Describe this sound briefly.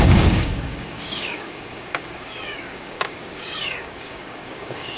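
A kitten crying from somewhere out of sight.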